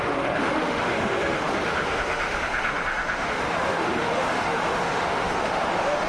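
Model train running past close by, its wheels rolling steadily along the track.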